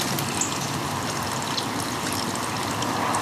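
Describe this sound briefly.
Steady rain falling, with water trickling and scattered drops ticking on surfaces.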